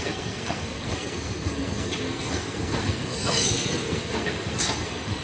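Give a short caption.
Indian Railways passenger coaches rolling past on a departing train.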